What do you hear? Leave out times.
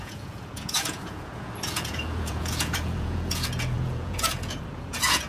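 Hand-lever sugarcane cutter chopping peeled sugarcane into chunks.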